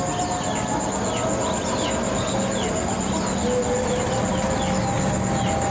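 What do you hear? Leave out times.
Night insect chorus: crickets keep up a steady, high, pulsing trill, with many short chirps over it.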